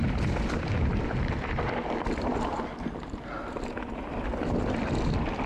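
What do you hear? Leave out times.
Wind buffeting the microphone of a mountain bike rider on a descent, over the rolling crunch of knobby tyres on dirt and loose gravel, with many small clicks and rattles.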